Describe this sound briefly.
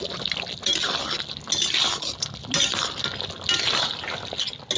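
Metal spatula stirring and scraping through thick mutton curry in a steel kadai, with many short clinks and scrapes against the pan.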